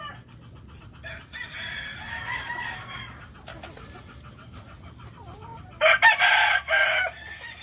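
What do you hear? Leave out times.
Gamefowl roosters crowing in turn.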